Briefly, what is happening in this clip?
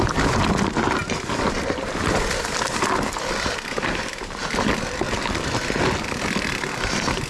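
A vehicle driving over a rough, slippery track. For the first part it jolts and rattles with many knocks.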